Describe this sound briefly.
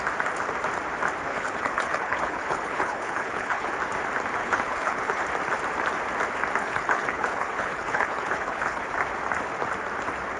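Large arena audience applauding, dense clapping that slowly eases off.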